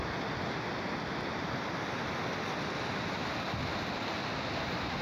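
Steady outdoor rushing noise, even and unbroken, with a brief low bump of wind on the microphone about four seconds in.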